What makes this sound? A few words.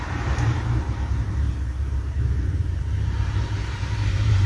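rumble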